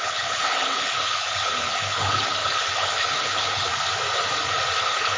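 Chicken pieces frying in an aluminium pot on a gas burner, a steady sizzle as they cook in the water and oil they have released.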